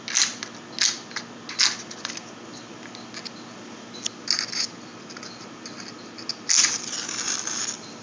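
A wooden match struck against its box: three sharp strikes that don't light, then a few softer scrapes, and near the end a strike that catches and flares with a hiss lasting about a second.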